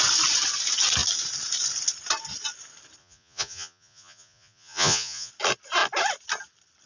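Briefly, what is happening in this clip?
Long-handled harvesting chisel chopping at the frond and fruit-bunch stalks of a young oil palm.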